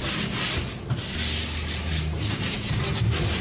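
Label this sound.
spray bottle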